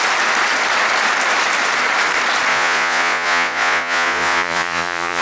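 Audience applauding: many hands clapping in a dense, steady wash that holds at an even level.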